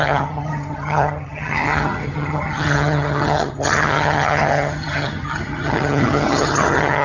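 Racing motorcycles' engines running and revving on a dirt grasstrack, with spectators talking; the bikes come closer near the end.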